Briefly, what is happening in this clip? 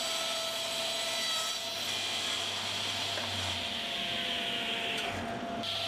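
Table saw running and ripping 18 mm pine plywood along the fence into strips, a steady sawing sound throughout.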